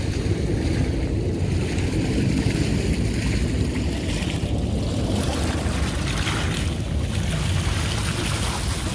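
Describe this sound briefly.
Wind buffeting the microphone: a low, steady rumble.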